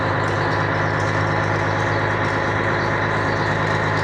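Truck engine running steadily at low speed, heard from inside the cab as the truck rolls along a dirt road.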